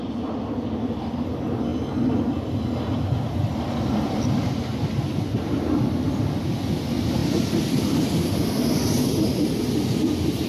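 Southern electric multiple-unit train running alongside the platform: a steady rumble of wheels on rails that grows louder, with a hissing rush around eight and a half to nine and a half seconds in.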